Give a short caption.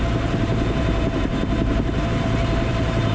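Cabin noise of a Bell UH-1 Huey turbine helicopter in flight, heard from the cockpit. The rotor and turbine make a steady, loud low drone with several constant tones over it, unchanging throughout.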